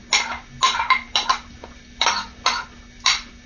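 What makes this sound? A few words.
spoon and bowl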